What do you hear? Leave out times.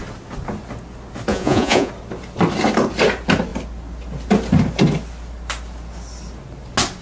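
Irregular knocks, clunks and rustling of objects being handled around a cardboard box: a dozen or so short sharp sounds spread unevenly through, with quieter rustling between them.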